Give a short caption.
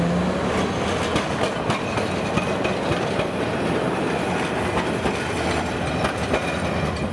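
Vintage Peter Witt tram from the 1920s running on street track, its wheels clacking repeatedly over rail joints and crossings over a steady rumble.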